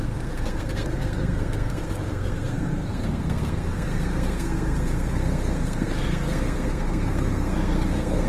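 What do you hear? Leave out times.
KTM Duke 250's single-cylinder engine running as the motorcycle rides along, under a steady low rumble.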